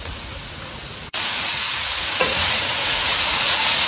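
Ground beef and onions frying in an electric skillet: a steady sizzle, with a spatula stirring and scraping through the meat. About a second and a half in the sizzle jumps suddenly louder.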